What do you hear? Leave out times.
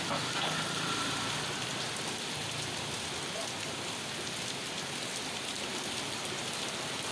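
Steady rain falling on a wet road.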